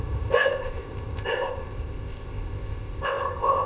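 An animal calling several times: short pitched yelps, each under half a second, then a longer wavering call starting about three seconds in.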